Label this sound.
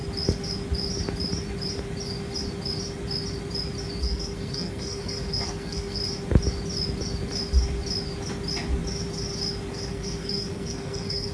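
cricket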